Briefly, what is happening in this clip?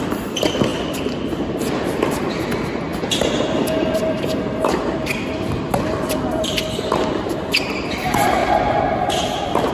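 Tennis rally on a hard court.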